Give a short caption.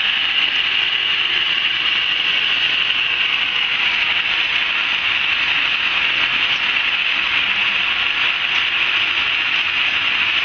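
Laser fabric-cutting machine running, a steady whir and hiss from its fans and motors.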